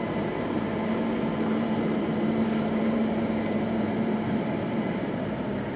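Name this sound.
truck engine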